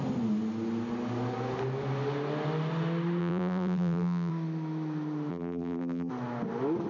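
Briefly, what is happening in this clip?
Ferrari 430 Scuderia's V8 revving hard and accelerating as it drives past, its pitch climbing and falling again and again.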